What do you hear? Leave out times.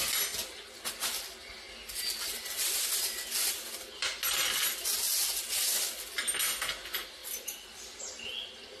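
Dishes and cutlery clinking and knocking as kitchenware is handled.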